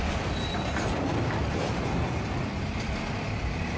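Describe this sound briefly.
Car-carrier truck's diesel engine running with a steady low drone as the truck drives slowly up the steel ramp onto a ferry.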